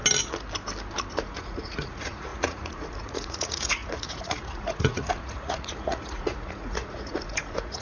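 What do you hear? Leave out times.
Close-miked chewing and crunching of a spicy seafood salad with squid, in rapid irregular crackles, with a metal spoon scraping and clinking on the plate.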